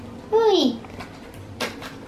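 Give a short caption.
Peel-and-unroll paper wrapper being pulled off a round plastic toy container: scattered short crackles and rips.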